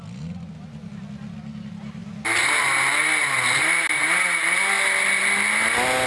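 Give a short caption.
Sand drag buggy's engine running hard.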